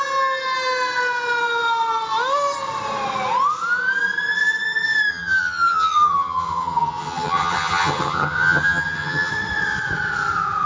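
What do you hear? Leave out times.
Fire truck sirens wailing, the pitch rising quickly and falling slowly over and over.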